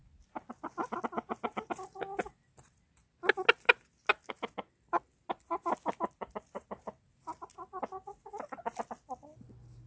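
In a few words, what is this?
chicken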